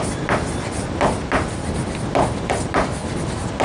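Chalk writing on a chalkboard: a faint run of short taps and scratches, about eight strokes at uneven intervals, as a word is written out letter by letter.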